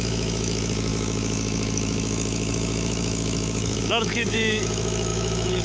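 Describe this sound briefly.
An engine running steadily throughout, its even hum unchanged.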